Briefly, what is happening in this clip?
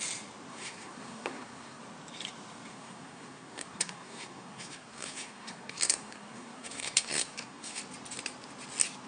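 Small sharp clicks and ticks of a pen's plastic and metal parts being handled and fitted together, the purple tip piece joined onto the metal barrel.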